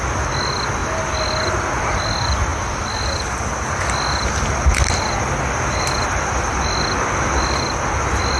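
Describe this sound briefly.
Crickets chirping.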